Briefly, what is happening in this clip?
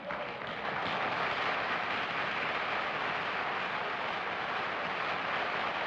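Studio audience applauding.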